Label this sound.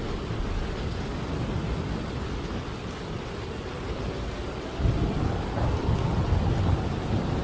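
thunderstorm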